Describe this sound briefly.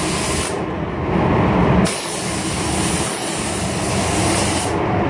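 Gravity-feed automotive spray gun hissing as it lays down single-stage paint in passes.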